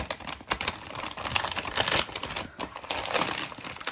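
Crinkling of a bag of foil-wrapped chocolates as hands rummage inside it: a dense run of irregular crackles throughout.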